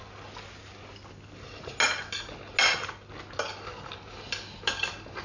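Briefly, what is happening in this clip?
Metal spoon and fork scraping and clinking against ceramic dinner plates of rice.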